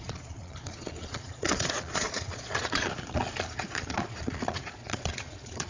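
Cardboard-and-clear-plastic display box of a model airliner being handled and pulled at to get through its tape: irregular crackling and crinkling of plastic and cardboard, starting about one and a half seconds in.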